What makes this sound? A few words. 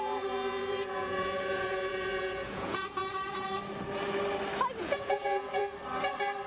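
air horn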